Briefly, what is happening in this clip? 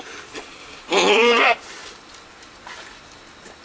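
Goat bleating just after kidding.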